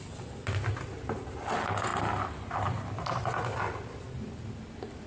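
Irregular light clicks and scraping as multimeter test probe tips tap against a potentiometer's small metal terminals and its wires are handled, busiest between about two and four seconds in.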